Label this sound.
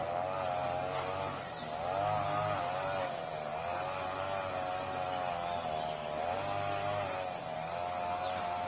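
hum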